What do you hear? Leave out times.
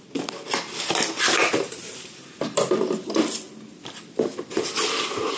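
Cardboard boxes and bubble-wrap packaging being opened and handled: irregular rustling, crinkling and scraping, with small knocks as black plastic ECU housings are set down on a wooden desk.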